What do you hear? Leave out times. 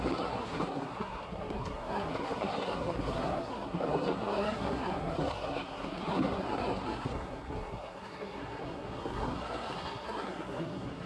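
Small waves washing up the sand and breaking over low rocks, close to the microphone, with wind buffeting it. The surf swells and eases in irregular surges.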